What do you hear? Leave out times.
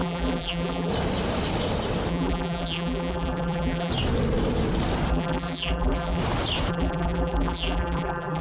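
Birds chirping.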